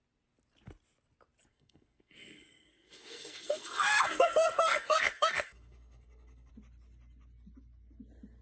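A person laughing hard, a quick run of short, high-pitched 'ha' bursts with breathy hiss, lasting about two seconds and starting about three seconds in. A steady low hum follows.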